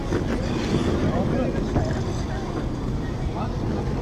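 Ice rink crowd: skate blades scraping and gliding on the ice, with people talking in the background and a steady low rumble.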